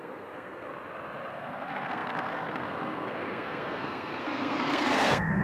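An F-35A Lightning II's afterburning turbofan running at full thrust for takeoff, its noise growing louder and brighter as the jet rolls and climbs away. About five seconds in it cuts suddenly to a louder, lower jet rumble with a steady high whine.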